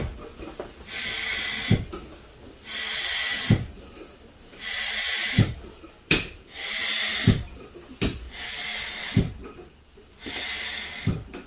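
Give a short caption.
Upright hand balloon pump being worked steadily.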